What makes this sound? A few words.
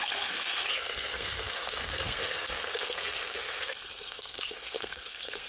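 frying food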